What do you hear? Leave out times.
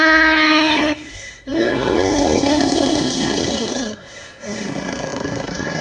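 A child's voice making drawn-out jet-engine noises for a toy airliner taking off. There are three long vocal tones with short breaks between them: the first is held.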